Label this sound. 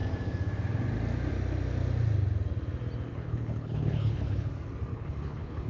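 engine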